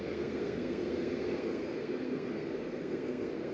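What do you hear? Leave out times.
Heavy truck engine drone mixed with road traffic noise, steady and slowly fading.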